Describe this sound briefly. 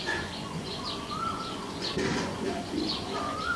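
Outdoor background of small birds calling: short high chirps repeat steadily throughout.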